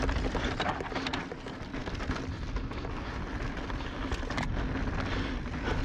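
A 29er mountain bike rolling down a dirt singletrack: a continuous rush and crackle of tyres over dirt and gravel, broken by a few sharp knocks and rattles from the bike as it hits bumps.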